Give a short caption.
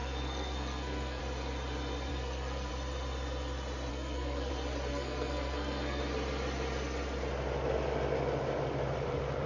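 Kubota BX2822A compact tractor's diesel engine running steadily with its front snowblower working.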